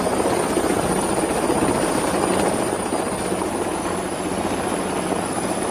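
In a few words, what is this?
helicopter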